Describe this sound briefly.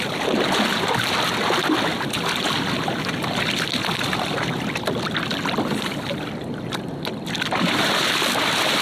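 Water splashing and sloshing in and around a small wooden dinghy as a swimmer climbs in over the stern and she swamps, filling with water.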